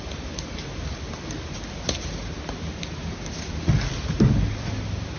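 Scissors snipping the ends of a strip of Rigilene plastic boning to round off its corners: a few small, sharp clicks. Then the scissors are set down on the ironing board with a couple of soft knocks about four seconds in.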